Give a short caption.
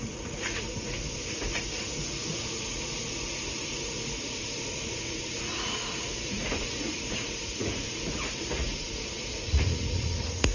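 Baking soda and vinegar fizzing in a kitchen sink drain: a steady, faint crackling hiss from the foam.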